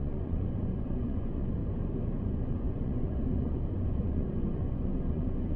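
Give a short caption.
Steady low rumble and hum inside a car's cabin.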